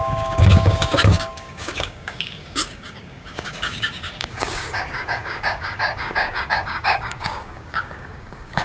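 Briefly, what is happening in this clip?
A Papillon dog panting quickly and evenly, faint.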